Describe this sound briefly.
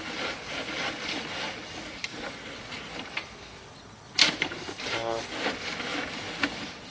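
Sewer inspection camera's push cable being fed out down the line, rubbing and scraping steadily.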